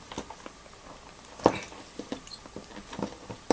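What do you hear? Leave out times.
Small clicks, taps and scrapes of a clear acrylic CPU water block and its metal mounting posts being handled and fitted together.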